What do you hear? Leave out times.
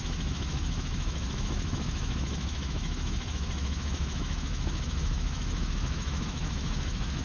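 Helicopter engine and rotor running steadily: a constant loud drone with a steady high hiss on top.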